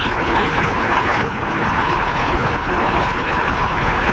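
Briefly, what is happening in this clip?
Railway track tamping machine at work: its diesel engine runs with a steady low hum under louder working noise.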